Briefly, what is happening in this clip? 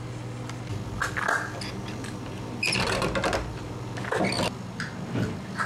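Lever door handle rattling and the latch clicking sharply.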